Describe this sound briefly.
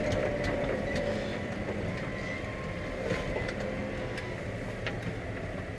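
Steyr 4130 Profi CVT tractor's diesel engine running steadily, heard from inside the cab, with a wavering whine over the drone.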